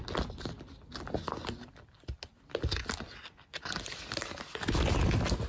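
Crinkling and crackling of plastic packaging as thin plastic stencil sheets are handled and pulled out of their pack, irregular and busiest in the last two seconds.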